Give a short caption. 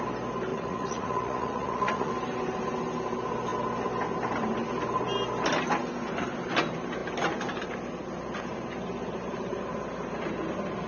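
Diesel engine of a JCB 3DX backhoe loader running steadily while it digs.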